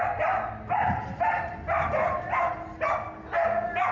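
Dog barking steadily, about two to three barks a second, in excited barking while it runs an agility course.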